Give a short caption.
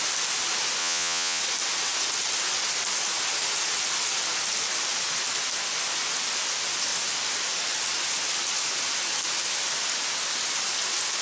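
Steady summer rain pouring down on trees, leaves and ground, an even hiss with scattered drop ticks.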